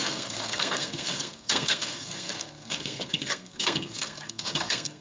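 Metal grill tongs stirring burning charcoal in a kettle grill, bringing the coals up to searing heat. The lumps scrape and clink against each other and the metal bowl, with a few sharper knocks.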